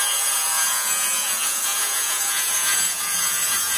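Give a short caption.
Corded circular saw cutting through the wall of a plastic five-gallon bucket, a steady, loud, high-pitched cutting noise.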